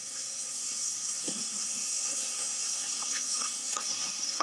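Kitchen tap running steadily into a sink while someone washes up, with a sharp knock about four seconds in and a short clatter near the end.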